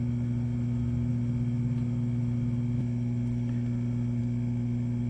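Steady low electrical hum, one low tone with its overtone, unchanging throughout.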